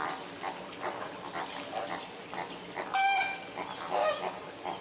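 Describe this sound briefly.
A flock of flamingos calling: a constant chatter of short calls from many birds.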